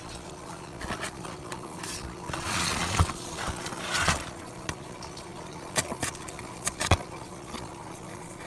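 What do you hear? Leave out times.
Cardboard shipping box being handled and opened: scraping and rubbing of cardboard.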